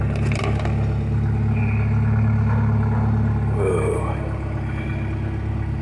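A Jeep's engine idling steadily, with a few sharp clicks in the first second.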